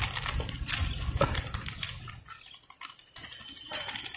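Close-up eating sounds: a run of small clicks, smacks and chewing noises from people eating fish and rice with their hands. It is busiest at first, thins out in the middle, and there is a single louder click about three and a half seconds in.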